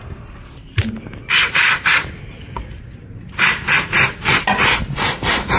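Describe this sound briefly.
Aerosol throttle body cleaner spraying through its straw in repeated short hissing bursts.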